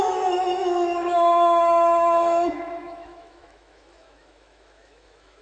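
A man's voice holding a long sung note of a recitation through a PA system, the pitch sliding slightly down. The note ends about three seconds in, with a short echo.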